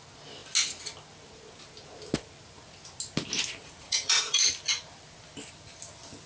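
Metal spoon scraping and tapping in a small bowl of soft ice cream: scattered faint scrapes and clicks, the loudest about four seconds in.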